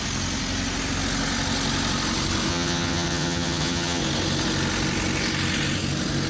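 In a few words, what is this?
car engine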